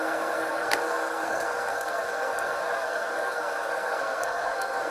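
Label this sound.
appliance motor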